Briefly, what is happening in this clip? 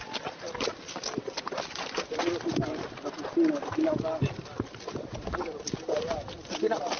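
A group walking on pavement: irregular footsteps and sharp clicks, with faint, indistinct voices in the background.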